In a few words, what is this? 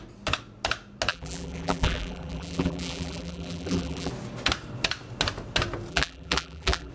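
kitchen prep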